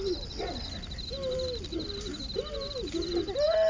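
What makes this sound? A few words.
woman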